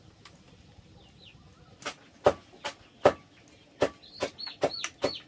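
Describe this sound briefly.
Chickens clucking.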